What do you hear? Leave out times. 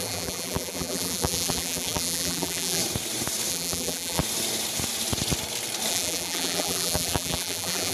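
Bagless upright vacuum cleaner running steadily while its hose sucks up gritty debris, with scattered clicks and ticks of grit rattling up through the hose.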